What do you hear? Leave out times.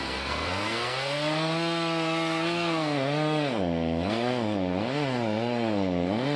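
Two-stroke chainsaw cutting wood.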